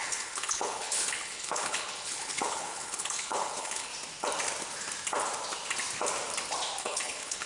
Differdange, Luxembourg - Rhythmic rain
Rhythmic rain in an underground mine, which access is very difficult.